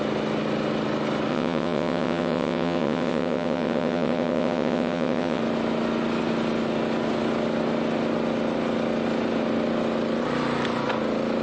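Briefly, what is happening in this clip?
The Honda GX390 single-cylinder engine of a BCS 740 two-wheel tractor runs steadily under load, driving a flail mower through grass.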